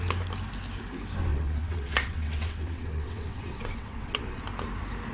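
A few light, sharp taps and some plastic rustling as a piston in a ring compressor is worked down into an engine cylinder, over a steady low hum.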